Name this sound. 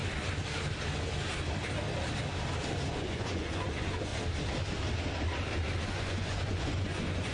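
freight train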